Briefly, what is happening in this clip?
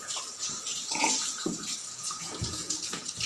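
Close-miked eating sounds: fingers squishing and mixing cooked rice with gravy on a steel plate, and wet chewing and lip-smacking, as a stream of small irregular clicks and crackles. A faint steady high tone runs underneath.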